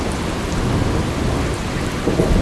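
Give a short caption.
Rain falling steadily with low rumbling thunder.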